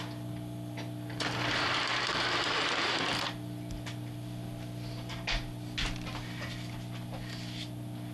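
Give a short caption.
O gauge model train running on its layout.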